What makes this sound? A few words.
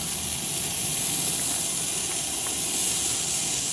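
Bengal light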